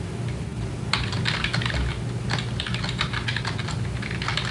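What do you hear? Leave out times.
Computer keyboard typing.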